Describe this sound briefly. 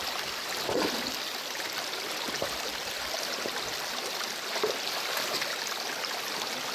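Shallow rocky stream running steadily over stones, with splashing as hands grope among the rocks underwater.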